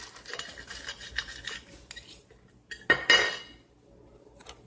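Metal knife and fork cutting through a crisp deep-fried tortilla spring roll on a ceramic plate: scraping with many small crackles, then a louder clink and scrape of metal on the plate about two and a half seconds in as the knife is laid down.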